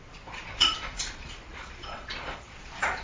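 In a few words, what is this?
cutlery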